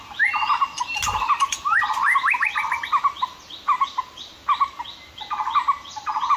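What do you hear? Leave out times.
White-rumped shama calling.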